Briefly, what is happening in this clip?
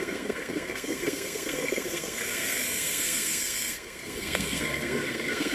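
A scuba diver breathing through a regulator underwater: a hiss on each inhale alternating with a low rush of exhaled bubbles, about five breaths at a slow, even pace.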